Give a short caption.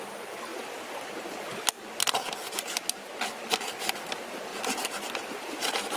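Steady babble of a small forest stream.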